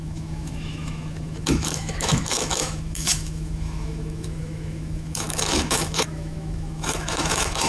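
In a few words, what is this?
handsaw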